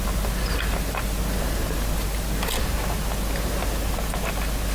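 Small, scattered clicks and taps of plastic model parts being handled as a landing-light piece is pushed into a plastic wing frame, with one sharper click about two and a half seconds in, over a steady low hum.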